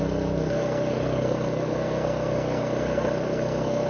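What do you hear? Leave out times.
Firman WH3300 dual-fuel inverter generator running on propane, its engine working steadily under the load of a 15,000 BTU RV air conditioner and a microwave.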